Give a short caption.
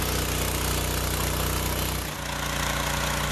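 Small gasoline engine of a Hudson Hunter band sawmill running steadily while the mill saws a log.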